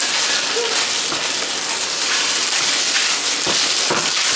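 Scrambled eggs sizzling in a hot Orgreenic ceramic non-stick frying pan, with a steady hiss. A silicone spatula scrapes and pushes the eggs around the pan, giving several short scrapes in the second half.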